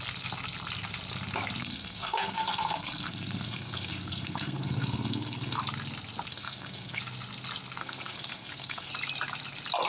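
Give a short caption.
Hot oil sizzling in an iron kadai as peanuts and green chillies are dropped into a tempering of dried red chillies.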